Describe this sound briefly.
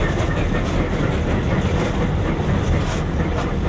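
Steam locomotive No. 644 exhaust chuffing as it pulls a train away.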